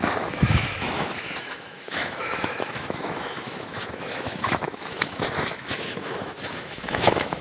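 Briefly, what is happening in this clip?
Footsteps of a person walking over shallow snow, rocks and dry grass on a mountain slope, in an uneven rhythm.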